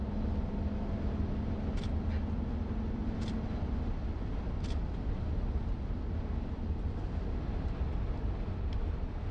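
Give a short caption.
Car driving, a steady rumble of road and engine noise heard from inside the cabin.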